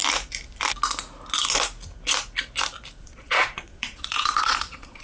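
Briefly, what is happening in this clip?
Close-miked eating of soy-sauce-marinated horsehair crab: the shell crunching and cracking between the teeth, with chewing.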